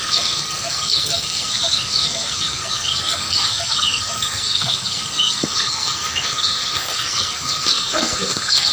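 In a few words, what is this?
birds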